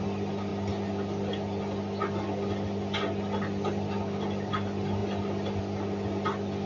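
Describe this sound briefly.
Hoover front-loading washing machine with its drum turning wet laundry: a steady motor hum under scattered light clicks and ticks as the clothes and water move in the drum.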